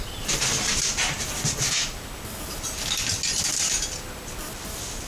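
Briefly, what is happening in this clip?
Rummaging through a pile of scrap metal.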